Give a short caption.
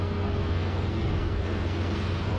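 Motorboat engine running steadily at speed, a constant low drone under the rush of water past the hull and wind buffeting the microphone.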